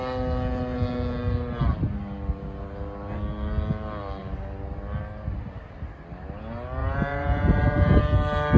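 Radio-controlled model airplane's motor and propeller droning overhead. The pitch drops about one and a half seconds in and the sound fades, then it rises in pitch and grows louder again near the end as the plane comes back around. Wind gusts rumble on the microphone, strongest near the end.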